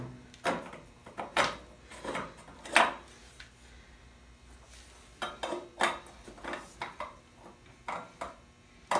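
Steel exhaust header pipe knocking and scraping against a Predator 212cc engine's exhaust port and studs, about a dozen irregular metallic clinks, as the pipe's flange will not line up with the studs.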